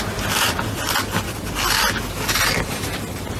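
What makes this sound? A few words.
cat licking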